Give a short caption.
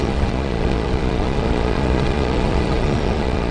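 A 250 cc motorcycle engine running at a steady cruising speed, holding one unchanging note with no gear changes or revving.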